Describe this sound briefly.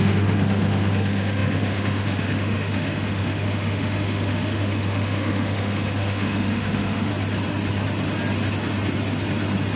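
DTF film printer with its automatic powder shaker running: a steady low machine hum under an even hiss.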